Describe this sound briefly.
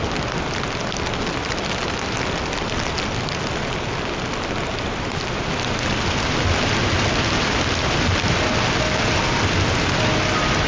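Summer rain shower falling on forest foliage.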